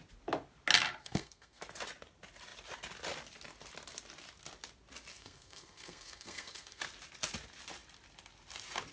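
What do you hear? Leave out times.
Thin plastic packaging crinkling and tearing as it is handled and pulled open.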